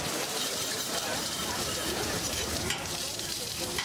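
Food sizzling on a large iron griddle (tawa) at a busy dosa stall, a steady frying hiss, with a few sharp clicks about three and four seconds in.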